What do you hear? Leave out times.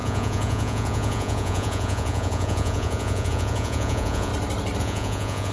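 Pump set that supplies water to a hand-turned borewell drill, running steadily at one speed with a loud, even low hum.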